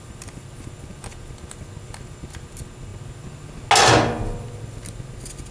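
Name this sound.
screwdriver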